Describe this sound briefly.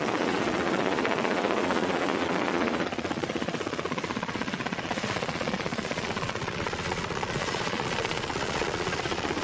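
Helicopter running: loud, steady rotor and engine noise.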